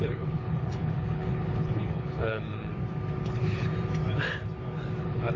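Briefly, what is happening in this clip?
Airliner cabin noise: a steady low rumble with a constant hum of several tones from the aircraft's engines and air system, with faint passenger voices now and then.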